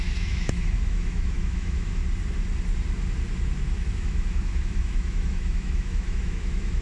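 Car engine idling, a steady low rumble heard from inside the cabin, with a faint hiss at the start and a single sharp click about half a second in.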